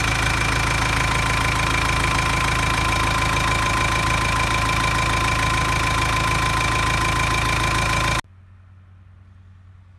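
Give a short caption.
Forklift's Perkins diesel engine running steadily at idle right after starting, now that the air drawn in through a loose fuel hose has been bled from the fuel system.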